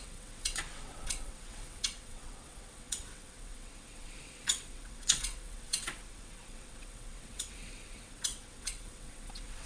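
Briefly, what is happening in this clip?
Computer mouse and keyboard clicking at irregular intervals, sometimes two or three in quick succession, over a faint steady hum.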